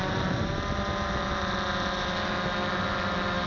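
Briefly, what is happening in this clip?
DJI Phantom 1 quadcopter's four motors and propellers whining in flight, heard close up from the camera mounted on the drone. The pitch of the whine shifts up and down several times as the throttle changes.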